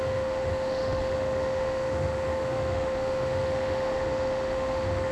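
Steady background hum with one constant mid-pitched tone, unchanging throughout.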